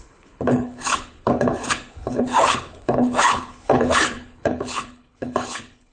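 Hand plane cutting along a wooden board in seven quick strokes, a little under a second apart, each starting sharply and trailing off as it takes off thick shavings.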